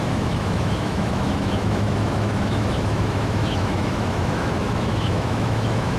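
Outdoor ambience: a steady low hum with a few faint, short high chirps scattered through.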